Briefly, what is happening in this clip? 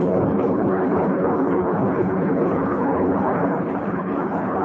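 Jet engine noise from a formation of U.S. Air Force Thunderbirds F-16 Fighting Falcons flying overhead.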